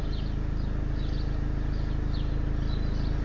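Mercedes-Benz Vito 115 CDI four-cylinder common-rail diesel engine idling steadily.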